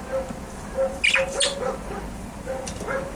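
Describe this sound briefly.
Pet budgerigars chattering quietly: runs of short, soft, repeated notes broken by many sharp chirps and clicks.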